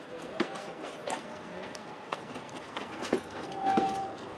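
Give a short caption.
Vintage passenger coaches of a heritage train rolling slowly past, their wheels clicking and knocking irregularly over the track, with a few brief squeaks from the wheels.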